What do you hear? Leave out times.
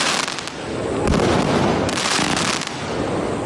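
A 258-shot consumer fireworks cake with 0.8- and 1.2-inch tubes firing volley after volley of loud shots and aerial bursts with crackle.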